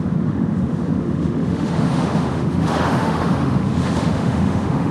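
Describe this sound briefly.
Wind rumbling on the microphone over the wash of sea water.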